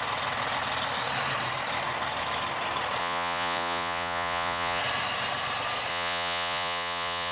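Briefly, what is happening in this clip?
Freightliner Columbia semi tractor's Detroit Diesel Series 60 12.7-litre straight-six turbo diesel running as the truck drives away.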